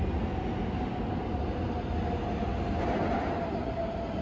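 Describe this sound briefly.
New York City subway train, an R142/R142A, rumbling through the station.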